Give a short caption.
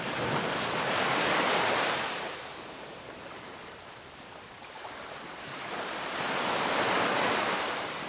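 Small waves washing up onto a sandy beach.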